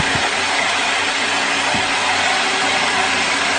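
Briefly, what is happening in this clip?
Steady, loud whirring machine noise with a low hum underneath, unchanging throughout.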